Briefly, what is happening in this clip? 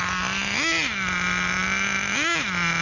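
Thunder Tiger Tomahawk MX nitro RC car's small glow-fuel engine idling steadily.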